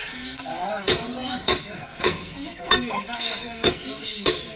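A knife chopping raw chicken on a wooden log chopping block: a string of sharp chops, about six in all, spaced roughly half a second to a second apart.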